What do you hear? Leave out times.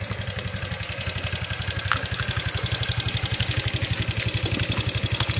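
Motor scooter's small single-cylinder engine idling with an even, rapid putter, growing gradually louder.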